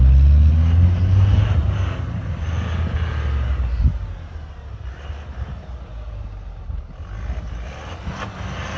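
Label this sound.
pickup truck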